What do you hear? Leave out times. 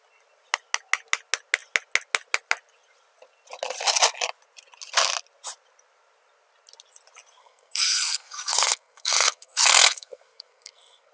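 A cordless drill/driver running in several short bursts, spinning up and stopping, as it drives screws through plastic bender board edging into a stake.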